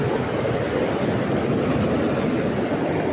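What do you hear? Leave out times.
Small waterfall and creek water rushing over rocks: a loud, steady, even rush with no breaks.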